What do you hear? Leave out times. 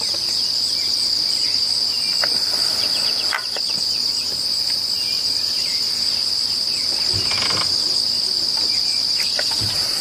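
A steady, high-pitched chorus of crickets chirring without a break. A few sharp clicks stand out over it.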